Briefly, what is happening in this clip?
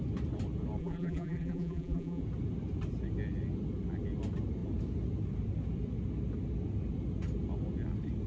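Steady, loud rumble of a jet airliner's cabin in flight: engine and airflow noise, with a voice faintly heard over it.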